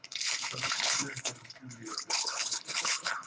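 Foil wrapper of a trading-card pack crinkling and tearing as it is opened by hand, in two stretches of rustling.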